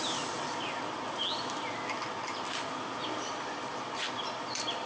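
Small birds chirping in short, scattered calls over a steady outdoor background hiss, with a few light clicks in the second half.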